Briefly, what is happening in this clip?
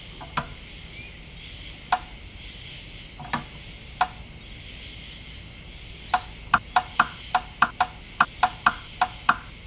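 A steady high chirring of night insects, with sharp clicks over it.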